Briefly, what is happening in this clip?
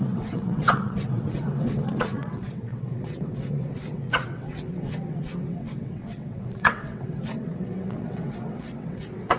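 Squirrel calling.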